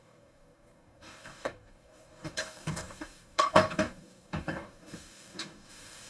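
Metal frying pan and utensils clattering off to the side: a run of knocks and clinks, with the loudest ringing clangs about halfway through.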